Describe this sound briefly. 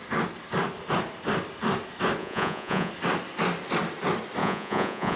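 L&YR Class 27 0-6-0 steam locomotive No. 12322 starting a train.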